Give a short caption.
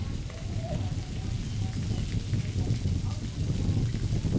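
Splash pad ground fountain jets spraying, water pattering steadily onto wet concrete, with children's voices breaking in now and then.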